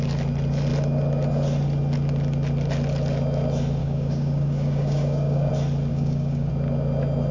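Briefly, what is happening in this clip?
Home mechanical ventilator cycling.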